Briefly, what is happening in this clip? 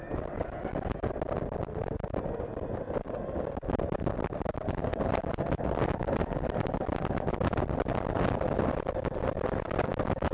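Zongshen DC electric racing motorcycle pulling away.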